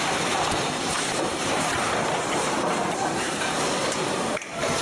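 Automatic chocolate snack-pack packing machine running: a loud, steady mechanical din with scattered knocks and air hiss from its pneumatic cylinders. The sound drops out for a moment near the end.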